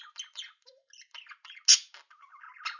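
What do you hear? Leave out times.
Budgerigar warbling.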